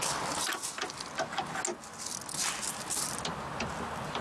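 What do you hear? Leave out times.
Several sharp clicks and knocks in quick succession.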